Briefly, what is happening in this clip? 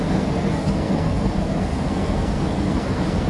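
Steady rumble of a car's engine and tyres while it drives through a road tunnel, even and unbroken throughout.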